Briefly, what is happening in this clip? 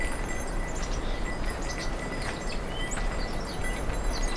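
Outdoor breeze: an even rush of wind.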